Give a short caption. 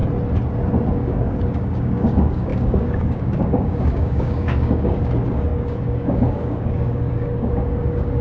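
Running noise inside a 700 series Shinkansen passenger car in motion: a steady rumble of the train on the track, with a faint steady hum and a few light clicks.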